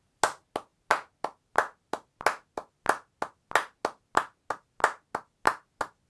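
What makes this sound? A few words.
hand clap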